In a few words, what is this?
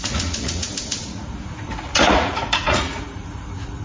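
gas stove igniter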